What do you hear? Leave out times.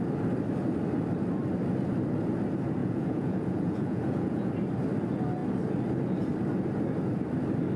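Steady in-flight cabin noise of a Boeing 787-9 heard at a window seat beside the wing: the even rush of air over the fuselage and the hum of the General Electric GEnx-1B turbofan, unchanging in level.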